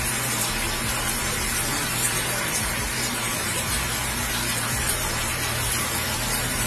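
Steaks frying in a skillet of bubbling pan sauce, with a steady sizzle.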